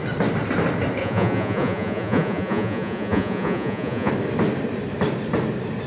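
Double-deck car-carrier freight wagons rolling past: a steady rumble of steel wheels on rail, with clickety-clack as the wheels strike the rail joints in quick pairs about once a second.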